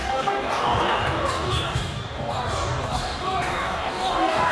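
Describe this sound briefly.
Many spectators talking and shouting in a gymnasium, with a basketball bouncing on the hardwood court during play.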